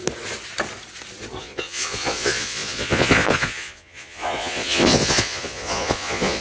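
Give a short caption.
Irregular crunching and clicking steps and handling noise as someone walks over debris, with two short breaks in the sound.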